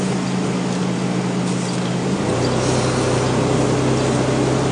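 Car engine running at low speed, heard inside the cabin as a steady low hum; its note shifts to a slightly different pitch about halfway through.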